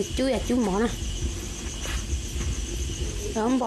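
Insects chirping steadily, an even, high-pitched pulsing trill that runs on under people talking.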